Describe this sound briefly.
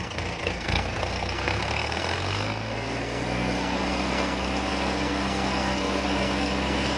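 Engine of a small farm vehicle carrying rice sacks, heard from on board.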